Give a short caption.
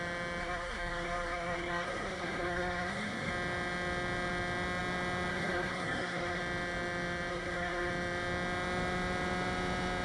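Dynam Hawk Sky RC plane's electric motor and propeller whining steadily over a hiss, heard from a camera on the airframe.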